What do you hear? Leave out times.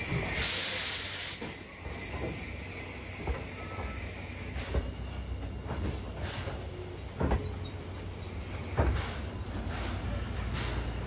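Steam train of a tank engine and brake van moving slowly by at close range.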